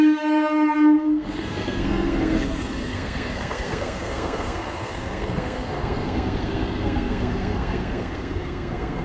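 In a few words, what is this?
train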